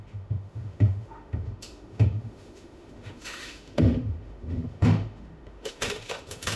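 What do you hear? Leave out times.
Refrigerator shelves and clear plastic crisper drawers being handled, with a series of knocks and clatters as the parts are lifted out and set back.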